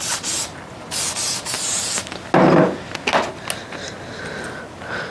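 Aerosol spray can hissing in a few short bursts, then one longer spray of about a second. A loud knock follows about halfway through, then a few small clicks.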